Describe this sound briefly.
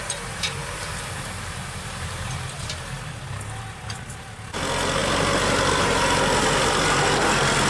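Kubota M6040 tractor's diesel engine running steadily under load as it pulls a disc plough through the soil.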